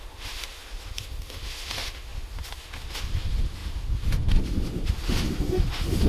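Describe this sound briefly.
Lettuce being harvested by hand: heads cut with a knife and pulled, leaves rustling with repeated crisp snaps, under gusty wind buffeting the microphone.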